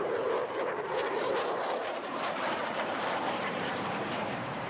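Eurofighter Typhoon's twin EJ200 turbofan jet engines running at high power in afterburner. A loud rushing noise swells at the start, and a rough crackle comes in from about a second in.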